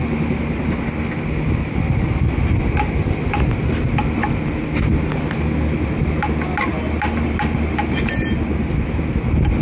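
Small sharp metallic clicks and taps from a hex key and fittings being worked on the pump head of a portable electric power sprayer. They come irregularly from about three seconds in, with a brief jingling rattle of loose metal parts a little after the middle, over a steady low hum.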